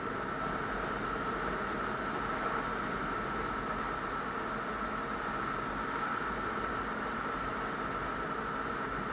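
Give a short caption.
Motorcycle cruising steadily at highway speed: a constant engine drone mixed with road and wind noise, with a steady high-pitched tone running through it.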